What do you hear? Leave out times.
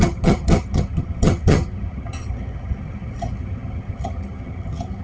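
Kitchen knife chopping fast on a bamboo cutting board, mincing ginger.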